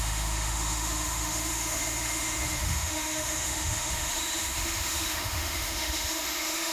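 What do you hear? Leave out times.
DJI Mini 2 drone's propellers humming steadily as it comes in to land, a buzz like a big bumblebee.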